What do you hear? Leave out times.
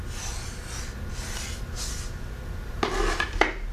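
Wooden sandpaper letter boards being handled on a tabletop: a series of short scrapes and light taps as boards are slid, lifted and set down.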